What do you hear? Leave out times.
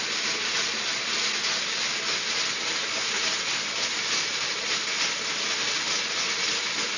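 Dog carpet mill spinning under a running dog: a steady, loud whir with a fast rattle.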